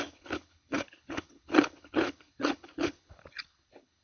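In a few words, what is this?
chewing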